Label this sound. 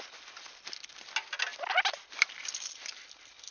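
hand handling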